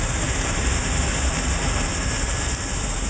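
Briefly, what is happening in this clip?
Butler Newall CNC strut grinder running: a steady low machine hum under a constant hiss of coolant spraying as the wheel grinds a long steel shaft.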